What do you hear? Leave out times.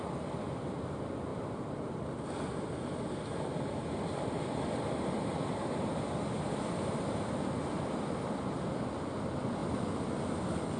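Surf and sea wash, a steady even rush of waves, with some wind noise on the microphone.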